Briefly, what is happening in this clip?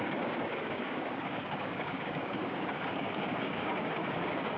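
Steady rumble and rattle of a passenger train running on the rails, heard from inside a carriage corridor.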